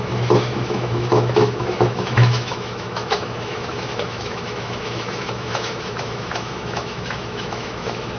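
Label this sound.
plastic puzzle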